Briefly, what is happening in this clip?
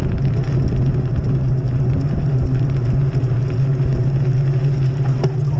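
Steady rumble and wind noise of a knobbly-tyred bike rolling along a rough trail, picked up by a camera mounted on the bike.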